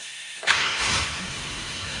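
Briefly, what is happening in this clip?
A thud.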